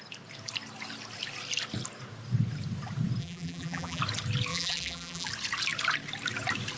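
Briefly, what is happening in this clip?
Canoe paddle strokes in calm lake water: water trickling and dripping off the paddle blade with light, irregular splashes.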